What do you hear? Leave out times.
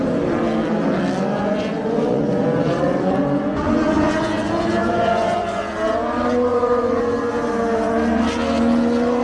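Racing motorcycle engines at high revs as bikes lap the circuit, the engine note climbing and falling as they accelerate and brake.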